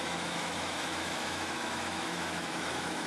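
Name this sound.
diesel train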